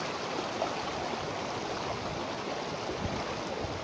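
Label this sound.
river rapids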